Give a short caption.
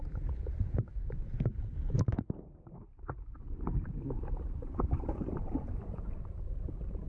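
Muffled underwater sound from a camera microphone held below the surface as a largemouth bass is released.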